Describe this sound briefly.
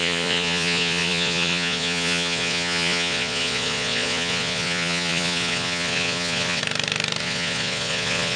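Yellow Cub Cadet garden tractor's engine running steadily under heavy load as it drags a weight-transfer sled down the track in a stock-class garden tractor pull.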